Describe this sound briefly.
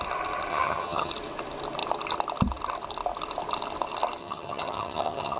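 Keurig single-serve coffee maker brewing: a thin stream of coffee pouring into a ceramic mug, steady throughout.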